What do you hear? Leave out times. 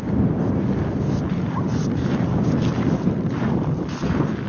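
Strong wind buffeting the microphone: a loud, low rumble that swells and dips.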